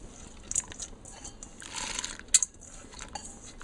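Washed split peas tipped from an aluminium pot into a pot of boiling water: scattered clicks of peas and metal, the sharpest about two and a half seconds in, with a short rush of noise just before it.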